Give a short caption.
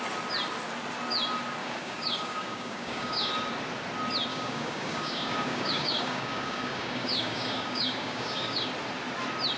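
Small birds chirping.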